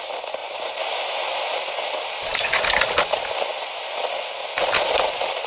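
Steady, thin hiss with crackle, broken by a quick group of sharp clicks about two seconds in and another about four and a half seconds in.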